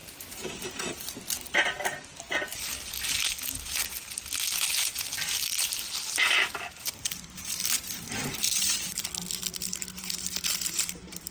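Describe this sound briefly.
Fire-roasted garlic bulbs being peeled by hand: dry, charred papery skins crackling and tearing in irregular bursts.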